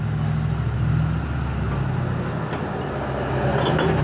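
A low mechanical hum runs steadily throughout. About four seconds in, a single sharp metallic knock sounds as the sterndrive housing is handled.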